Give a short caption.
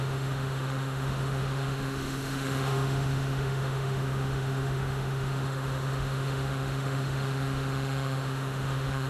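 Brushless electric motor (Firepower 10 sport motor) and propeller of a Parkzone Radian RC glider running in flight, heard from the onboard camera as a steady, even drone.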